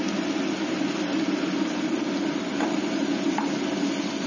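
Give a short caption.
Sliced bell peppers and onion sizzling in hot oil in a nonstick wok while a wooden spatula stirs and scrapes them, over a steady low hum.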